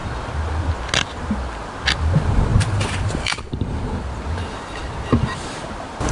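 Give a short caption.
Knife blade cutting into a bark-covered stick with a few sharp clicks.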